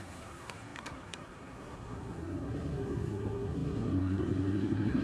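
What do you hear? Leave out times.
A loud engine vehicle driving past.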